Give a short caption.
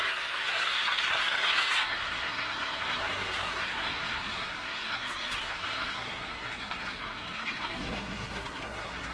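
Hot oil sizzling hard in a deep fryer as battered pieces fry.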